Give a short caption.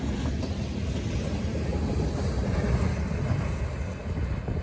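Freight train's covered hopper cars rolling past at speed on the rails.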